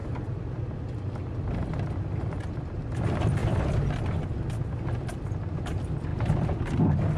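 Mitsubishi Pajero 2.5's engine pulling under load off-road, heard from inside the cab, with scattered knocks and rattles from the body. The engine gets louder about three seconds in.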